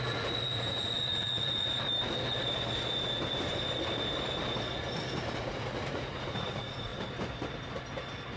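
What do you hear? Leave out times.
A train horn blows three long blasts, a short one and a final long one: the long-long-short-long warning for a grade crossing.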